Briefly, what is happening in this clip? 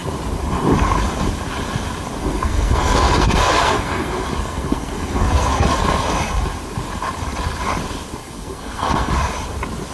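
Skis carving and scraping on a groomed piste.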